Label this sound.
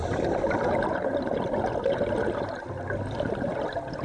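scuba regulator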